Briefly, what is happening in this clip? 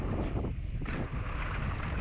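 Wind buffeting the microphone of a camera on a mountain bike riding downhill, over a steady rumble of the tyres on the trail. Short clicks and rattles come from the tyres crossing wooden boardwalk slats onto a dirt trail.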